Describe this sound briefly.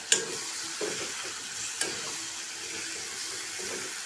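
Chicken and potato curry sizzling in a metal kadai while a spatula stirs it, with several sharp clacks as the spatula knocks against the pan.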